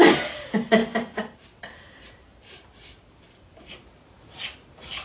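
Hand-held plastic paint scraper drawn over wet chalk paint on a mahogany drawer front, making a string of short, scratchy scrapes, lifting the wet paint to give texture. A brief burst of voice comes at the very start.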